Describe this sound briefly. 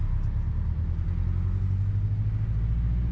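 Turbocharged Subaru flat-four engine and road noise heard from inside the cabin.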